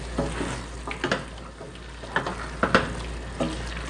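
A wooden spoon stirring potato chunks into minced chicken in a stainless steel pot, giving irregular knocks and scrapes against the pot over a faint sizzle of frying.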